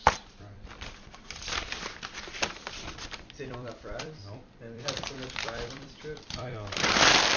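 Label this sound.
paper bag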